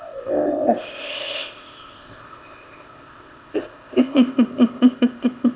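A person laughing in a quick string of about ten short, even "ha" pulses, about five a second, starting some four seconds in; a brief voiced sound and a breathy exhale come near the start.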